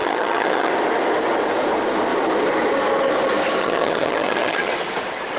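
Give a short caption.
Two passenger trains passing on adjacent tracks, their coach wheels clacking steadily over the rail joints with rolling rail noise.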